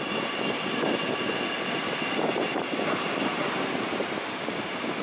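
MTR South Island Line S-train running along the track through the station: a steady rolling noise with a faint high steady whine, and a few sharp clacks about two to two and a half seconds in.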